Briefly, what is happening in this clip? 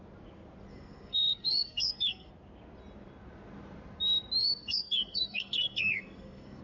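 Oriental magpie-robin singing.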